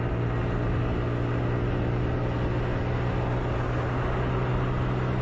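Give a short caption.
Car driving at a steady speed: a steady engine hum with tyre and road noise that does not rise or fall.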